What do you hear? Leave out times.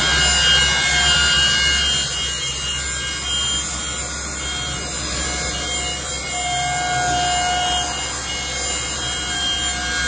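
Ford 6.8-litre V10 gas engine idling with a steady low hum, with a faint whining tone that comes and goes.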